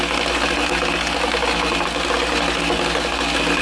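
Home-built shaker deck running with a steady mechanical hum and rattle, water spraying from a PVC spray bar onto its punched-plate screen, and rocks clicking and shifting as they wash across it.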